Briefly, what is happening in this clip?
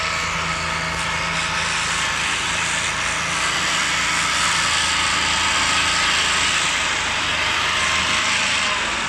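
Massey Ferguson 260 turbo tractor's diesel engine running steadily under load as it pulls a heavily laden sugarcane trolley.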